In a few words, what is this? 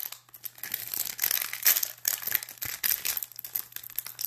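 card pack wrapper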